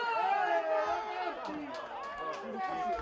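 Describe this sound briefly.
Voices calling and talking around an outdoor football pitch, unclear as words.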